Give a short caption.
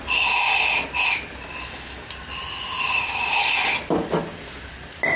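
Steel head stud being unscrewed by hand from a 7.3 IDI diesel block, its threads rasping in several short strokes.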